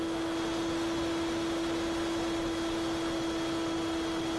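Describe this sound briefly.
Electric motor and propeller of an E-flite Stryker RC flying wing, recorded from a camera on the airframe: a steady high whine over a rushing hiss of air.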